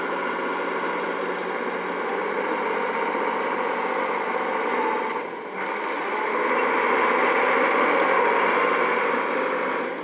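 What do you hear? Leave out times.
Dresser TD15C crawler bulldozer's diesel engine running as the machine pushes soil with its blade, swelling and easing a few times with short dips in between.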